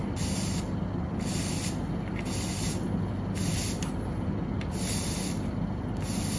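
Soft, regular breathing close to the microphone: a short hiss about every second and a bit, over a low steady hum.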